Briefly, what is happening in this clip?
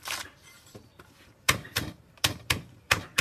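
Knife chopping water spinach stems on a thick wooden chopping block: scattered sharp knocks.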